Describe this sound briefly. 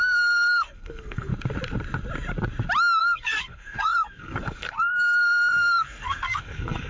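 Riders on a towed inflatable tube screaming in about five long, very loud, high-pitched shrieks. Rushing water and wind noise fill the gaps between them.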